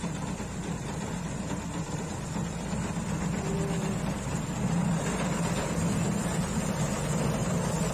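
Tractor engine running steadily while powering a front-mounted reaper through standing wheat, growing louder about halfway through as the machine comes closer.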